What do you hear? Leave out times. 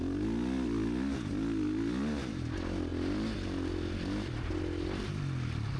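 KTM SX-F Factory Edition four-stroke single-cylinder motocross engine being ridden hard, its pitch repeatedly climbing and dropping as the throttle is opened and shut.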